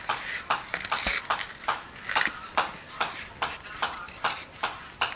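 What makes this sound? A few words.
golf ball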